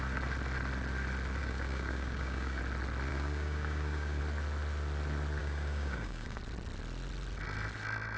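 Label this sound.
jet ski engine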